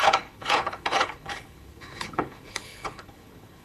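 Metal rosette cover of a lever door handle being screwed on by hand against a wooden door: four short rubbing scrapes in quick succession, then a few light clicks.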